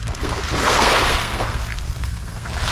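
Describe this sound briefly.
Waves breaking on a sandy beach.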